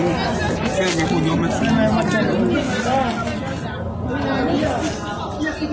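Several people talking at once: the chatter of a small group of voices.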